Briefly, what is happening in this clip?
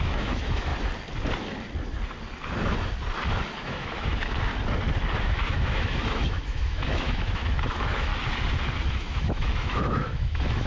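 Mountain bike riding fast down a dirt singletrack: steady wind rumble on the microphone mixed with tyre roar over dirt and the bike rattling and knocking over bumps.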